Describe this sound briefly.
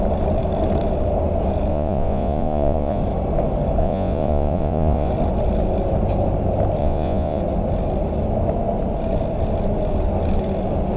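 Volvo 8900LE three-axle city bus driving, heard from on board.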